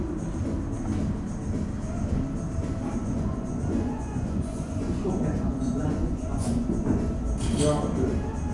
Nordstadt, Wuppertal, Deutschland - alt-wuppertal
gaststätte alt-wuppertal, höchsten 2, 42105 wuppertal